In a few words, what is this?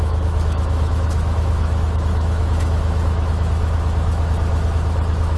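aircraft engine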